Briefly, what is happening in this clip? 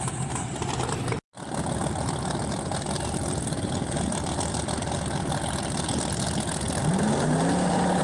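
Two drag-racing cars' engines idling.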